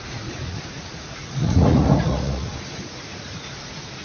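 Steady rain falling, with a clap of thunder about one and a half seconds in: a deep rumble that lasts about a second and then fades.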